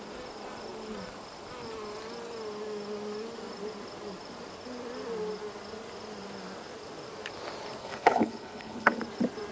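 Honeybees buzzing around an open hive frame, a steady, gently wavering hum. A few sharp clicks come near the end.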